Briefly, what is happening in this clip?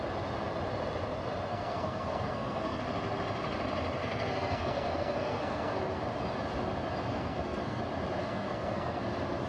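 Intermodal freight train cars rolling past steadily on the BNSF main line, a continuous even rumble of wheels on rail.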